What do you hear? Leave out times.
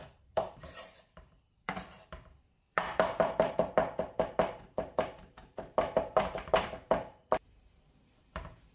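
Chinese cleaver chopping garlic cloves on a bamboo cutting board: runs of quick, sharp knocks broken by short pauses.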